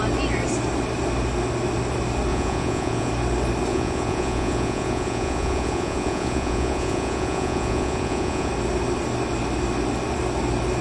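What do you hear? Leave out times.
X525 quadcopter's electric motors and propellers whirring, the pitch shifting up and down as it comes down to land.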